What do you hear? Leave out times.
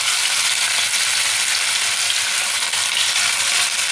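Turmeric-rubbed katla fish steaks sizzling as they go into hot mustard oil in a nonstick kadai.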